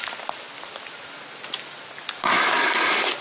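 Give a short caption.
Hot water poured from a titanium pot into a single-serve pour-over coffee filter, in short spells.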